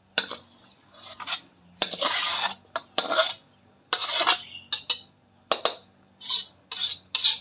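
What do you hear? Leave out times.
Metal cookware clanking and scraping as spiced meat is scraped out of a pan into an aluminium cooking pot.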